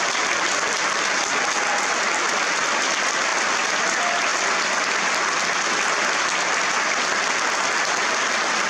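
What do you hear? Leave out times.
Theatre audience applauding, a dense, steady clapping that does not let up.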